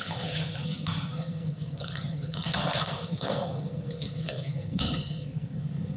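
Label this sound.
balloon handling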